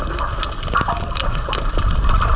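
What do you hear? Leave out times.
Water sloshing and gurgling.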